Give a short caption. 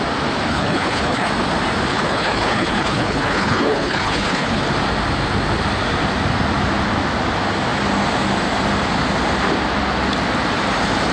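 Steady din of road traffic and heavy machinery, with the diesel engine of a loaded Scania tipper truck running.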